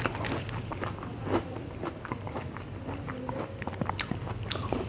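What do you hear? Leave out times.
Close-miked mouth sounds of a person eating ice cream falooda from a spoon: wet bites and chewing.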